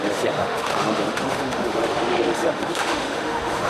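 A man talking courtside over the steady background noise of an indoor arena, with two sharp clicks, about one and three seconds in.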